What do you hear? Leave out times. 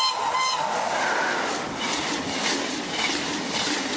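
Electric passenger trains passing at speed close by: a steady rush of wheels on rail with clickety-clack over the joints.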